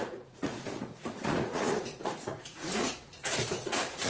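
Hands rummaging through an opened cardboard shipping box of cosmetics: a series of irregular rustles, crinkles and scrapes of packaging and cardboard.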